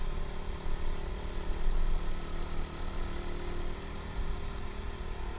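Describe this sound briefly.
Motorcycle engine running while riding in traffic, its note rising and falling with the throttle, heard through an action camera's built-in microphone.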